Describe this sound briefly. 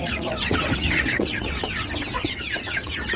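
A flock of young native (kampung) chickens crowded at a feeder, cheeping and clucking continuously in a dense, high-pitched chorus.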